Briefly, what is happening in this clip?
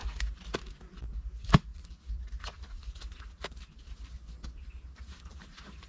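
Footsteps and handling of loose earth as soil is tipped out of a woven basket onto a dirt mound and pressed down by hand.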